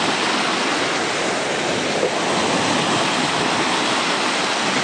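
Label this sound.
sea waves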